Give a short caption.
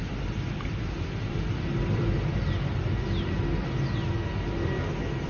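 Steady low rumble of outdoor background noise.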